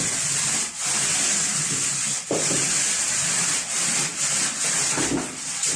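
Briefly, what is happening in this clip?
Paint roller rolling very liquid primer onto a wall: a hissing rasp of nap on plaster in repeated strokes.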